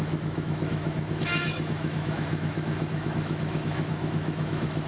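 Large river ferry's diesel engine running with a steady, pulsing low drone, with a short high toot about one and a half seconds in.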